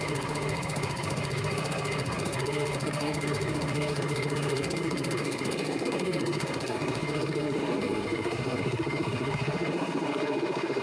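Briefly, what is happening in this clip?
Small milling machine running.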